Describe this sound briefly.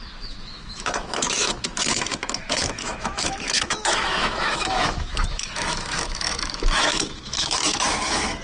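Metal gear on a high ropes course rattling and clicking.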